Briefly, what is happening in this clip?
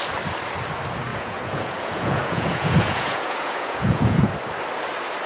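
Small waves washing onto a sand beach in a steady hiss.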